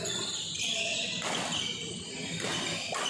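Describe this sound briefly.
Badminton rackets striking a shuttlecock in a rally: three sharp hits.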